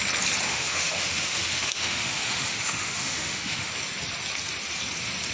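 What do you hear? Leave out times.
Steady rain, an even continuous hiss.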